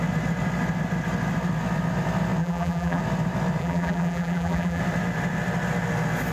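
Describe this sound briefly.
Mobile engine-driven rice huller running steadily while milling rice: a continuous, even machine drone.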